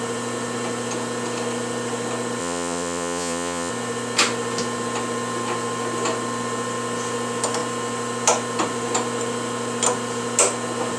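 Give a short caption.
Steady electric hum of shop machinery, with scattered light metallic clicks and ticks as a thread tap held in a milling machine's drill chuck is turned by hand to start new threads in a stripped bolt hole.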